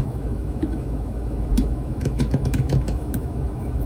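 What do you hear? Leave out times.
Typing on a laptop keyboard: quick key clicks in irregular bursts, over a low steady hum.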